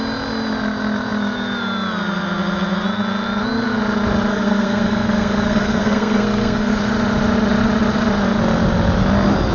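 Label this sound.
drone motors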